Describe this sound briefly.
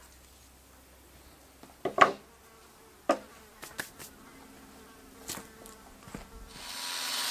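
A few sharp knocks and clicks of wooden wheel parts being handled.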